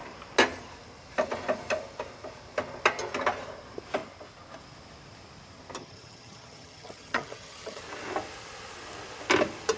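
Cooking utensil scraping and tapping in a stainless steel saucepan on a camp stove, as food is stirred: irregular clicks and knocks, some sharper than others, over a faint steady hiss.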